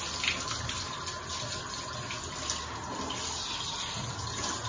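Handheld shower head spraying a steady stream of water onto a dog's wet coat.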